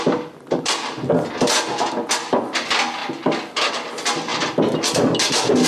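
Heavy steel column of a two-column car lift being pushed along the floor, its base plate scraping and grinding in a string of short, uneven pushes.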